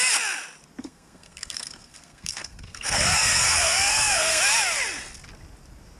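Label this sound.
chainsaw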